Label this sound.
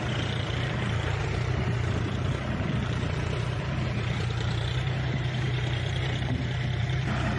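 tractor engine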